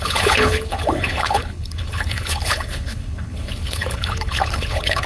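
Water splashing and sloshing in a metal basin as hands swish a snake's coils through it, with irregular splashes and trickles, the sharpest about half a second in.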